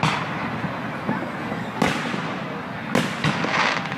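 Fireworks display: aerial shells bursting with about five sharp booms at uneven intervals, two of them close together a little past three seconds in.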